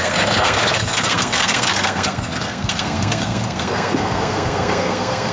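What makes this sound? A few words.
race truck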